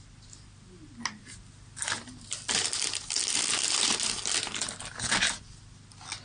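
Dense crinkling and tearing of material being handled, starting about one and a half seconds in and going on for about three and a half seconds, loudest in the middle; a single sharp click comes just before it.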